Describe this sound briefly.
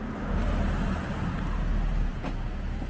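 A car moving past close by.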